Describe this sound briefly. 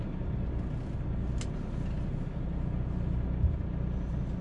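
Semi truck's diesel engine running with a steady low rumble, heard from inside the cab as it creeps along.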